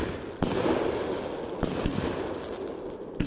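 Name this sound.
firework cake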